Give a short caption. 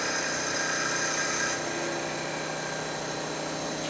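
Mustang MT5025 mini CNC wood lathe running with a steady motor hum, its cutting tool scraping into the spinning wood in repeated passes.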